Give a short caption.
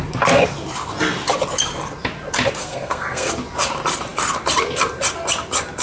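An LED bulb's screw base being twisted into a rubber lamp socket by hand.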